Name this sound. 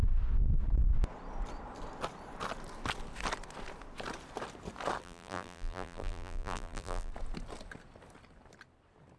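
wind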